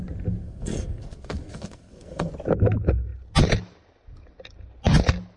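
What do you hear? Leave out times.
Handling and movement noise on a gun-mounted camera as the shotgun swings: a low rumble with scattered rustles and sharp knocks.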